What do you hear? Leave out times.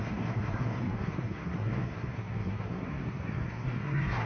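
Steady engine and road rumble of a car heard from inside the cabin while driving.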